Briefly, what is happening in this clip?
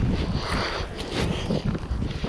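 Climbing noise close to the microphone: hands, sleeves and shoes scraping and rubbing on pine bark and branches, with irregular rustles and low thumps as the climber pulls himself up.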